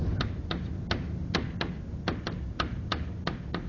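Chalk tapping and knocking against a blackboard while writing: about a dozen short, sharp taps, unevenly spaced at roughly three a second.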